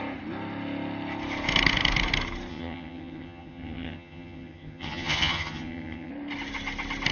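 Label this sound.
jet ski engine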